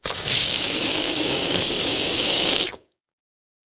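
A steady whooshing, sucking noise lasting nearly three seconds that starts just after a brief gap and cuts off abruptly into dead silence. It is a comic soul-sucking sound.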